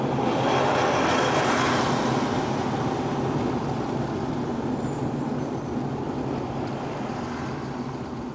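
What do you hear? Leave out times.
Car interior driving noise: the engine's low hum with tyre and road rumble.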